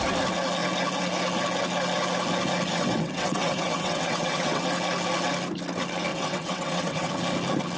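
Electric slipway winch motor running steadily while it winds in the rope that hauls an aluminium boat toward its slip trolley. The motor stops right at the end.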